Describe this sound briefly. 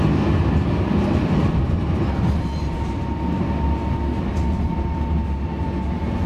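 Inside an A32 tram under way: the steady rumble of wheels on the rails and the car body.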